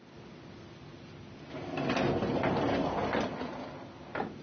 Sound effects > Objects / House appliances
Opening a drawer
close, door, drawer, furniture, office, open, opening, slide, wardrobe, wooden